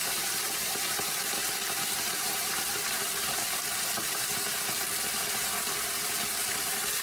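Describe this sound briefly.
Leafy greens sizzling in oil under a glass lid in a frying pan, a steady hiss as they steam and wilt.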